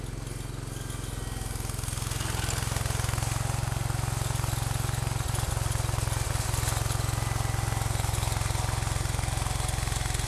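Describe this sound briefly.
Cub Cadet 149 garden tractor's single-cylinder Kohler engine running, louder as it works.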